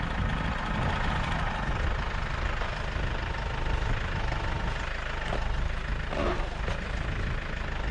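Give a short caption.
Case IH Farmall 75C tractor engine running while its front loader handles the felled tree, with a few short knocks.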